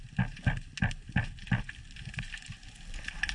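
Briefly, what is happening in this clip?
Underwater sound heard through an action camera's housing: water rushing and gurgling with scattered clicks and knocks.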